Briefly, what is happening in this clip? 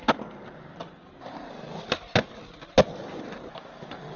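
Skateboard wheels rolling on concrete, broken by sharp cracks of the board's tail pops and landings.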